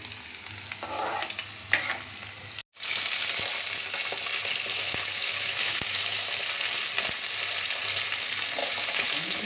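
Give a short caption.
Chopped flat beans and potatoes frying in hot oil in a kadhai.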